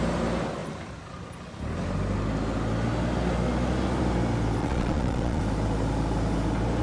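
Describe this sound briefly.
JCB 3DX backhoe loader's diesel engine running under load as the front bucket pushes mud, its pitch stepping up and down with the throttle.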